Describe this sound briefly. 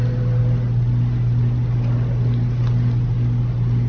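Steady low hum of a fan or room equipment.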